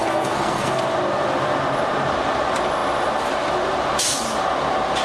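Cummins ISL9 diesel engine of a 2011 New Flyer Xcelsior XD40 transit bus running under way, its low rumble growing stronger about two seconds in. A short hiss of air from the bus's air system comes near four seconds in.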